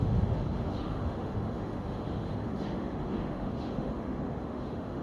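Small birds chirping, short high notes that slide downward about once a second, over a steady outdoor background noise.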